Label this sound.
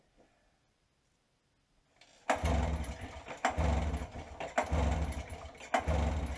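snowmobile engine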